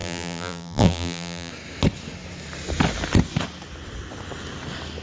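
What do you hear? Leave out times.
Firework buried in snow going off.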